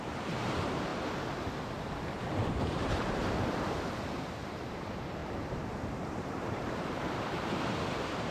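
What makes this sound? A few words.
ocean waves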